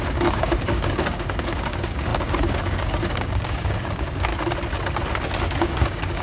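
Rain pattering on a van's roof: a steady, dense tapping of many small drops.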